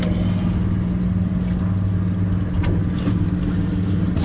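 Twin 300 hp outboard motors idling with a steady low hum. A few sharp clicks from handling on deck come at the start, around the middle and near the end.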